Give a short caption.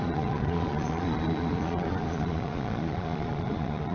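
JR East E4 Series 'Max' double-decker Shinkansen train moving past along a station platform: a steady rumble of wheels and running gear.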